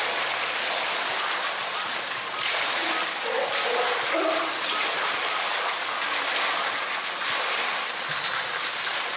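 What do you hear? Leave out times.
Polar bear swimming in its pool.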